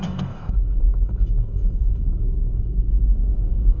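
Low rumble inside a car's cabin, beginning suddenly under a second in and then holding steady, after a few faint knocks.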